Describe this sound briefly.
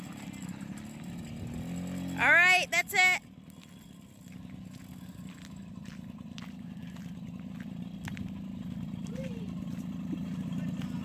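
Suzuki LT50 quad's small two-stroke engine running as it is ridden, its pitch wavering up and down with the throttle.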